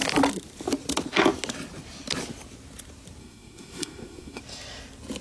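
Scattered light knocks and clicks of handling: a camera being moved and a plastic action figure set on a wooden surface, the loudest knock about a second in. A faint steady hum lies underneath in the second half.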